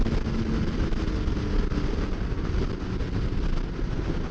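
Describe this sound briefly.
Motorcycle engine heard from the rider's seat.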